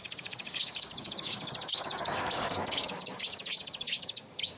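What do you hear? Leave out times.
Bar-winged prinia (ciblek) singing without a break: a rapid, high-pitched run of chirps.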